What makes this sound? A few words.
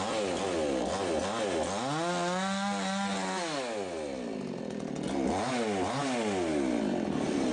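chainsaw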